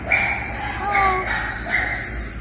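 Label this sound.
animal calls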